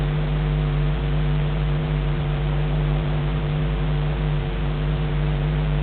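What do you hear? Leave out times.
Steady electrical mains hum with hiss: the security camera's own audio noise floor, with no train audible.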